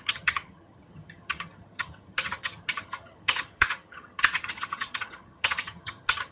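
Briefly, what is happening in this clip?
Typing on a computer keyboard.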